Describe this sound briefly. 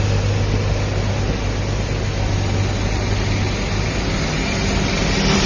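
Steady low rumble of road traffic.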